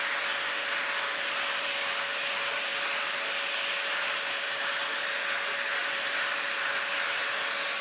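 Vacuum cleaner running steadily, its hose and round brush nozzle being worked over a dog's coat. A steady whine sits over the even rush of motor and airflow.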